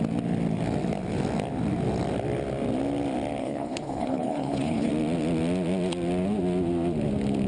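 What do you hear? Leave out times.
Motocross dirt bike engine revving up and falling back again and again through the corners, with other racing dirt bikes close by, heard muffled from the rider's helmet camera.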